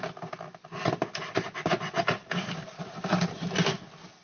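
Cardboard shipping box and its contents being handled and unpacked: irregular scratching, rustling and sharp taps, the loudest about four seconds in.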